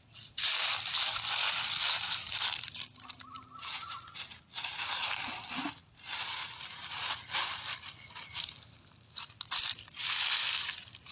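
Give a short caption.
Dry fallen leaves and grass crunching and rustling in several irregular bursts as they are brushed aside by hand.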